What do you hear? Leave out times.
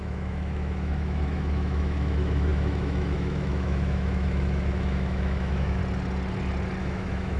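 Mercedes-AMG C43's 3.0-litre twin-turbo V6 idling steadily with the hood open.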